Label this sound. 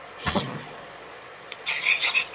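utensil on plate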